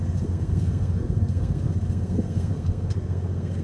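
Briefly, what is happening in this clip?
Steady low drone of a fishing boat's running machinery.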